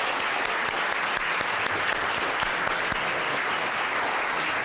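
Audience applauding, a steady, dense clapping.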